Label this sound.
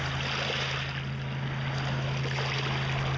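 lake waves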